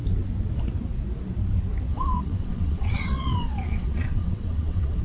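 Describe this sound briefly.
Kitten mewing: a short mew.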